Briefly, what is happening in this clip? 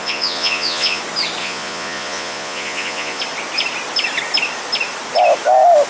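Spotted dove cooing.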